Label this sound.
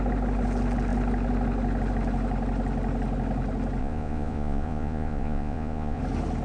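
car engine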